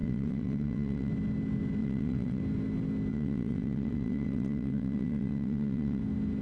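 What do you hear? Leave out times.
Boeing 767-300 jet engines at takeoff power, heard inside the cabin: a steady loud drone with a strong low hum through the takeoff run, liftoff and initial climb.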